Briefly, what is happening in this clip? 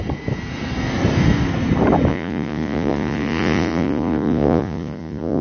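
BMW X5 SUV's engine running hard as it drives through soft sand, its tyres churning and spraying sand, with the level rising and falling as it slides past.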